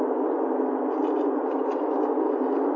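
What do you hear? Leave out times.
Steady road and engine noise inside a moving car, picked up by a dashcam microphone.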